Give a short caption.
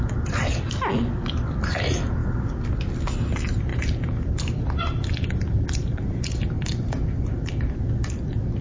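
Capuchin monkey eating banana, its mouth making small wet smacking clicks as it mashes the soft fruit with its tongue.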